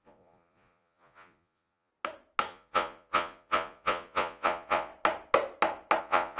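A hammer tapping the end of a new wooden handle down into the eye of a ball-peen hammer head, seating the head on the handle. After a little handling noise, about fifteen quick strikes follow, roughly three a second, each with a short ring.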